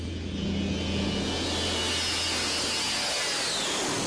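Four-engined jet airliner taking off and passing overhead. The engine noise builds, and a high whine drops in pitch near the end as the aircraft goes by.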